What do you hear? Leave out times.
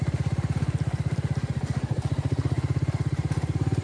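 Motorcycle engine running steadily at low speed, heard close up from the bike as it rides a rough dirt trail, with a rapid, even pulsing beat.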